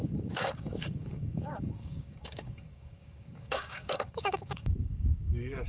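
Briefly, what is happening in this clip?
Scattered knocks and clanks of rusted motorcycle parts and debris being shifted and pulled from a dirt pit, over a low rumble.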